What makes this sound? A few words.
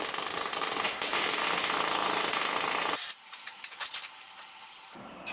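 welder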